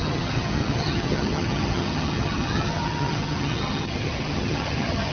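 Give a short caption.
Steady roar of the Iguazú Falls' water plunging over the cliffs, with a crowd of tourists talking faintly under it.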